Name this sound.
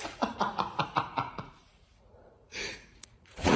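impact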